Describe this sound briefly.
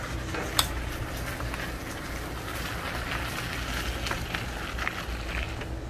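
Bicycles riding along a paved road, heard from a moving bike: a steady low rumble of tyre noise and wind on the microphone.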